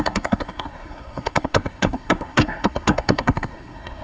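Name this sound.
computer keyboard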